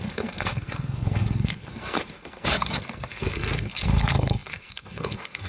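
Lionesses growling as they feed on a kudu bull carcass: a run of low, rough growls, the loudest about four seconds in, with sharp clicks of chewing and tearing between them.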